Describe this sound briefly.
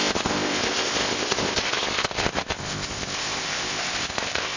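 Steady hiss of radio static on an analog FPV video receiver's audio, broken by crackles and clicks.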